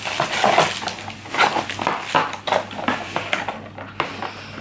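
Cardboard box and paper inserts being handled and pulled apart while unpacking: scattered rustles, taps and light knocks.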